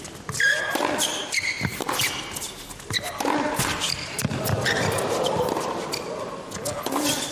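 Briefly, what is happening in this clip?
Tennis rally.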